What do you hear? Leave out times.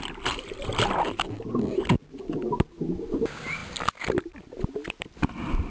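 Water heard through a camera held underwater.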